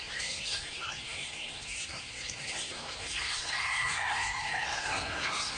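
Caged budgerigars chattering: many quick, high overlapping chirps and squeaks, with a few held whistled notes about halfway through.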